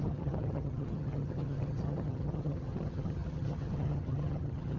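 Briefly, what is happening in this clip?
River boat under way: steady engine rumble and water rushing along the hull, with wind buffeting the microphone. A faint steady whine sits over it.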